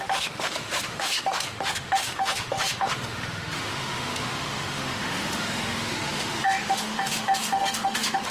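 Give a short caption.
A wooden pestle knocking and a metal spoon clinking and scraping in a clay mortar as green papaya salad is pounded and tossed.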